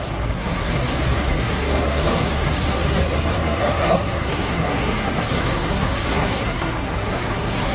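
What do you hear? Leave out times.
Fire engines running steadily at the scene with a low engine drone and a faint steady whine, as their pumps feed the water jets; onlookers' voices murmur underneath.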